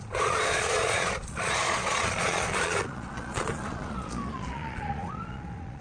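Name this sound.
chainsaw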